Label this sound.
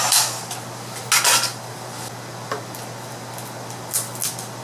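heat gun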